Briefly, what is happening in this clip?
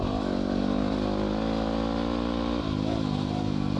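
2010 Yamaha WR250R's single-cylinder four-stroke engine pulling under throttle on a dirt trail.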